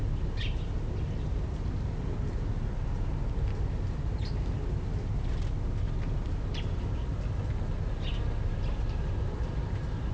北寮漁港, Huxi Township - In the fishing port pier
In the fishing port pier, Birds singing, Small village
Zoom H2n MS +XY